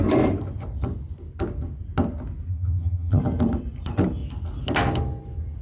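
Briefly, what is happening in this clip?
Swaraj XM tractor's diesel engine idling.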